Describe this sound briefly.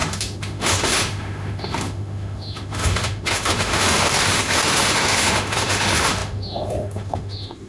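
Intermittent rustling and crinkling in several short bursts.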